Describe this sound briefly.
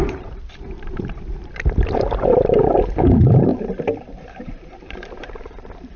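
Muffled water sound heard through a camera housing held underwater: low sloshing and scattered faint clicks.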